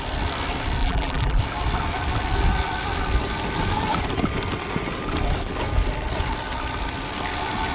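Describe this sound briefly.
Stark Varg electric dirt bike being ridden: motor and drivetrain whine under heavy wind and riding rumble on the microphone.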